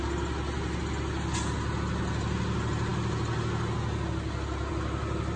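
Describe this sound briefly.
Diesel engine of heavy earthmoving machinery running, its engine speed rising and falling.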